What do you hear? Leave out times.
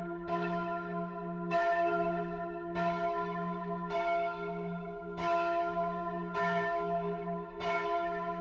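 Bell 3 of a six-bell church peal ringing alone, a bronze church bell.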